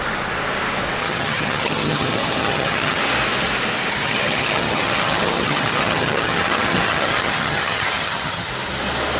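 Choppy wind-driven waves on a dam breaking and washing up over a flooded lakeshore road in a steady rush of surf, with wind buffeting the microphone. A single short click about two seconds in.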